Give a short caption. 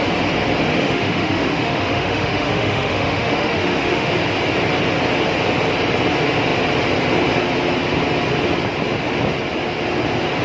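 Steady, loud drone of ship's engine-room machinery: a constant low hum under a wide, even rushing noise.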